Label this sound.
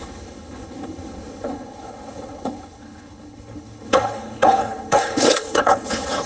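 bamboo poles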